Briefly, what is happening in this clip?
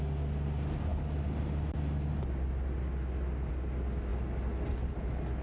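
Car driving, heard from inside the cabin: a steady low engine drone under rushing wind and road noise.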